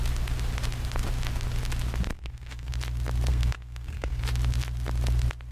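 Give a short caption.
Vinyl LP surface noise on a turntable, with the stylus running through the silent run-out groove after the last track: a steady low hum and hiss with scattered crackles and clicks.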